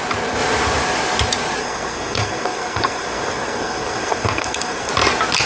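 A few light, sharp clicks of small plastic parts as a model railroad car's truck and coupler are pivoted by hand, checking that they move freely and aren't bound up. The clicks come singly at first, then in a quick cluster near the end.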